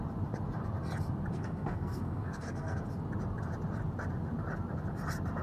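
Pen scratching across paper as words are handwritten, a run of short, faint strokes over a low steady hum.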